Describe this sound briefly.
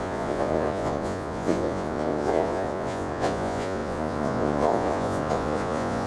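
Soft tennis rally.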